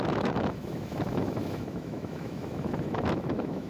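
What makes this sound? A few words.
wind and water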